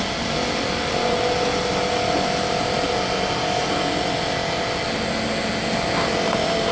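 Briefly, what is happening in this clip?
Hurricane-force wind and rain rushing steadily, with faint wavering whistling tones and a few small knocks.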